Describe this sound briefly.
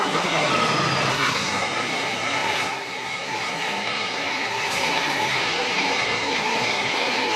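Cement freight train passing at speed.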